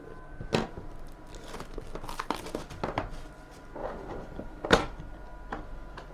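Plastic shrink wrap being torn and crinkled off a sealed trading-card box, in irregular rustles with the loudest rip about four and a half seconds in.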